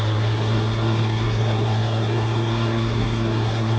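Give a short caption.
A light aircraft's piston engine running steadily, heard in the cockpit.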